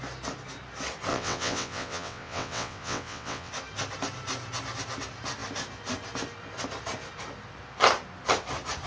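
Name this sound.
paintbrush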